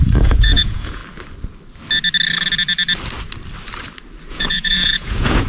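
Minelab Equinox 800 metal detector sounding a high-pitched, choppy target tone three times: briefly about a second in, longer a couple of seconds in, and again about five seconds in, as the coil sweeps over a target. The hunter expects the target to be another piece of flashing, which rings up high. Faint rustling is heard between the tones.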